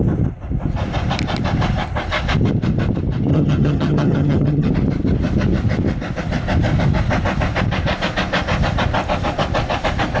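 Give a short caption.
Steam locomotive W22 working hard as it passes close by, its exhaust beating fast and evenly over the rumble of the train on the rails.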